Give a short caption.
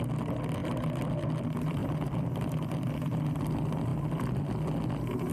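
Steady low rumble of wind and tyre noise picked up by a bike-mounted camera as a mountain bike rides down a grass and dirt track.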